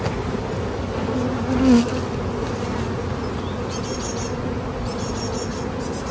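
Honeybees humming around the hives, a steady drone, with one louder buzz of a bee passing close about one and a half seconds in.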